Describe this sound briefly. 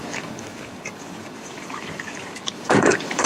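Light metallic clicks and clatters as a carburettor is unbolted with a T-bar wrench and pulled off a two-stroke kart engine.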